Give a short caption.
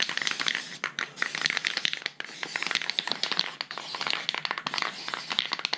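Camouflage mesh netting and card being handled and rearranged, with continuous crinkling and rustling and many small clicks and taps from the spray cans being picked up and set down.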